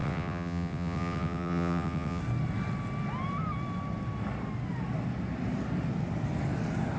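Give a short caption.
A field of full-size stock cars racing in an enduro on a dirt oval, many engines running together loud and steady.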